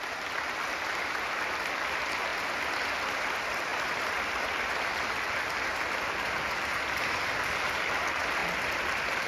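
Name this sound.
applause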